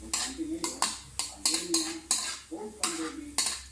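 Metal spatula scraping and stirring around the bottom of a wok: an uneven run of sharp scrapes, two or three a second.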